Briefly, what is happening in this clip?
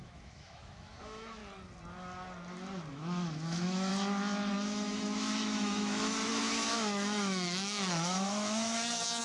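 Two small rally hatchbacks passing one after the other on a gravel stage, each engine revving hard, its pitch dipping sharply and climbing again several times as the driver lifts off and goes back on the throttle through the corner. Each car's sound cuts off suddenly.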